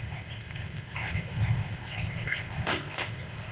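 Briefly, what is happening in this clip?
Cleaver cutting king bolete mushroom pieces on a chopping board: a few sharp, separate knocks of the blade on the board, with quiet handling of the mushroom pieces between.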